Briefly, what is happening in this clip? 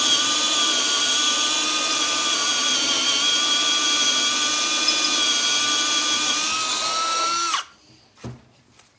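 Milwaukee cordless drill driving a hole saw through a wooden track plate: a couple of short bursts.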